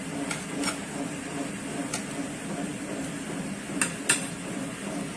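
Gelato batch freezer running with a steady hum as its dasher pushes chocolate gelato out through the chute, while a metal spatula scrapes and knocks against the steel chute and tub, with two sharp clacks about three and a half seconds in.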